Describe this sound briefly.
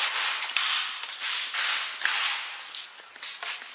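Handling noise from a handheld camera carried on the move.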